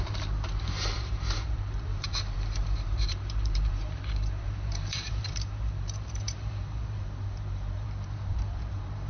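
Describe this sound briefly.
Small hand tools clicking and tapping on a smartphone's parts during disassembly: irregular light clicks.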